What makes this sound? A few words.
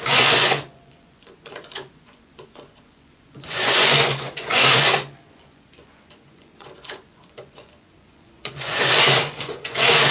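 knitting machine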